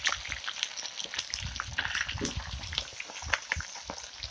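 Hot oil sizzling in an iron kadhai as battered seafood pieces deep-fry, with a dense, irregular crackle and pop over a steady hiss.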